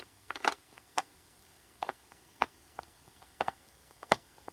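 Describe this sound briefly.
Light, irregular clicks and taps of plastic Lego pieces being handled on a Lego baseplate, about a dozen at uneven spacing.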